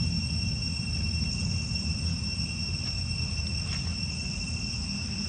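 Insects droning steadily outdoors in two high, even tones, over a loud low rumble.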